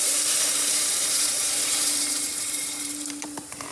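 Dry couscous poured into a saucepan of boiling water: a steady hissing rush of grains and bubbling water that eases after about two seconds, with a faint steady hum underneath and a few light clicks near the end.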